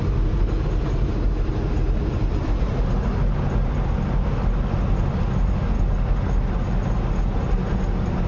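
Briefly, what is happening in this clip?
Semi-truck cruising at highway speed, heard from inside the cab: a steady low drone of diesel engine and road noise.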